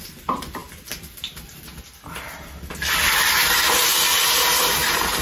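A wooden spoon stirs and scrapes pork ribs frying in a clay cazuela with a few light knocks. About two and a half seconds in, green salsa poured into the hot fat hisses loudly, and the sizzle slowly dies down.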